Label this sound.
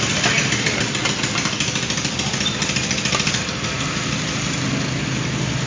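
engine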